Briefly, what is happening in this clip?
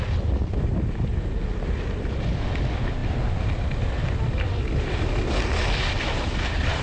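Wind buffeting the microphone at skiing speed, over the rushing scrape of ski edges carving across groomed snow, swelling and easing with each turn.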